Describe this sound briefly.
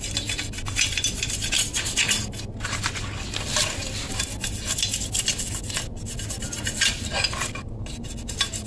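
Stiff brush scrubbing the painted surface of a Yamaha RX-King engine case half in quick, irregular strokes with brief pauses, stripping off softened old paint.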